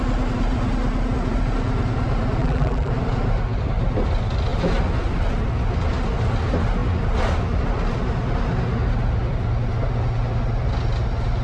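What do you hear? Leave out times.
MSRTC bus's diesel engine running under way, heard from inside the cabin with road noise.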